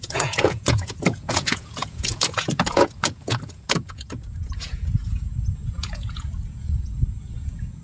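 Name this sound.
boat knocks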